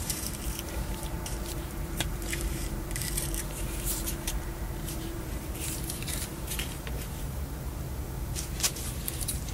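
Dry plant fibres being handled, giving irregular rustling and scraping strokes, with a faint steady hum in the first half or so.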